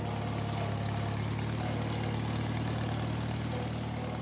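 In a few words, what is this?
tractor engine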